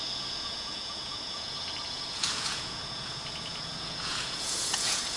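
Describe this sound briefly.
Steady, high-pitched insect chorus of crickets.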